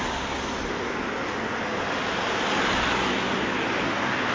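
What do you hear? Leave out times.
Cars driving past on a road.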